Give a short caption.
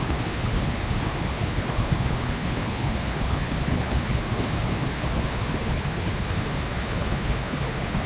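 Waterfall in full flow, heard close up from the rock cave behind the falling curtain of water: a steady, unbroken rush.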